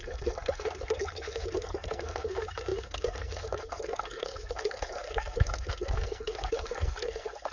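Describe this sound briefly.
Water falling steadily from a spout into a stone water basin (sugwak) and splashing on the pool's surface.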